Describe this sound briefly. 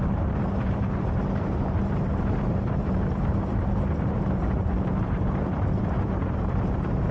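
Motorcycle cruising at a steady speed, heard from on the bike: a constant low engine drone under heavy wind and road rush.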